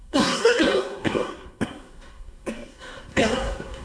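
A woman coughing about five times in a row, the first cough the loudest.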